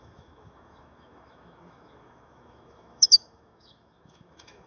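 European goldfinch giving a quick pair of sharp, high call notes about three seconds in, over faint steady background noise.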